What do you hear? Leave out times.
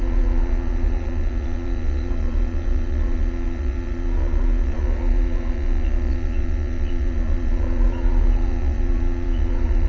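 Steady low electrical hum, like mains hum, with a few steady higher tones over it and no change throughout.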